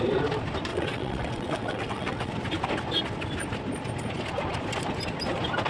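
Pigeons cooing, with light taps and scrapes of masons' trowels on brick and mortar and a sharp knock at the very end.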